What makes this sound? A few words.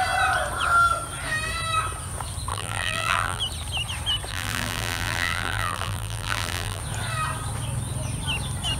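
ducklings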